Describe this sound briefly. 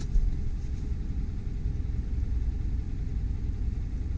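Air-cooled flat-four engine of a 1969 Porsche 912 heard inside the cabin.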